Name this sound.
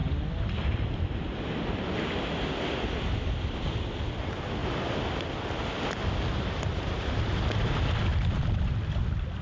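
wind and surf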